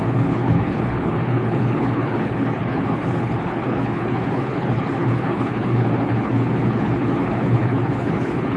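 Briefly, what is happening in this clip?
Steady background hum and rumble, even throughout with no distinct events.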